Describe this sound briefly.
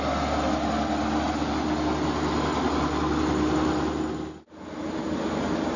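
Diesel dump trucks loaded with sand, climbing a hill with their engines running under load, and a steady high-pitched whine behind them throughout.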